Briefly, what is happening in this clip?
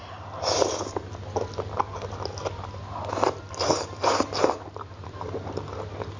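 Close-miked eating from a self-heating hot pot: irregular slurps, chewing and mouth noises as strips and broth are sucked up and chewed.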